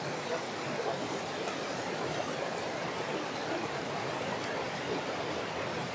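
Mountain stream running over rocks: a steady, even rush of water.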